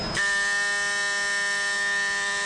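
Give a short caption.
Hands rubbing and packing moulding sand in a flask.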